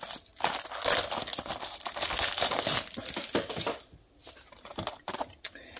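Clear plastic shrink-wrap being torn and peeled off a small cardboard box, crackling and crinkling for about four seconds, then only a few faint handling clicks near the end.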